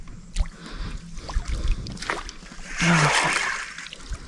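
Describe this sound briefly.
Water splashing around a small boat.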